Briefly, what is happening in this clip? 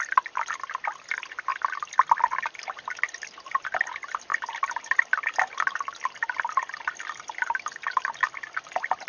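A shallow mountain stream trickling and babbling over rocks: a steady, busy patter of small splashes with no deep rumble.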